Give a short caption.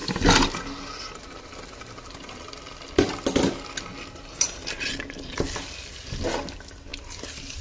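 Onion-tomato masala sizzling in a pressure cooker.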